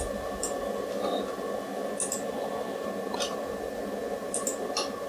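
Computer mouse clicking: about eight short, sharp clicks spread over several seconds, some in quick pairs, over a steady low hum.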